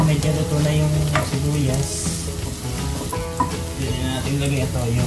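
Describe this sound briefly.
Sliced onion and garlic sizzling in hot oil in a nonstick wok while a wooden spatula stirs and scrapes them around the pan.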